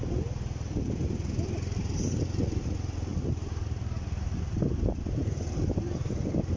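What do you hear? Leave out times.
Motorcycle running steadily with a continuous low rumble.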